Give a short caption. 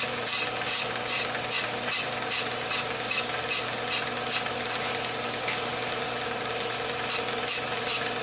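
Ammco brake lathe running with a hubless rotor turning on the spindle.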